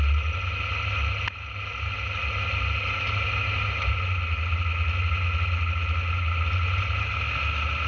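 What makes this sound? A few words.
dragster engine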